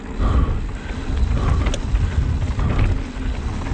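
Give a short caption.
Mountain bike riding down a dirt trail: wind buffeting the microphone over a low rumble of tyres on the ground, with a few sharp clicks and knocks from the bike.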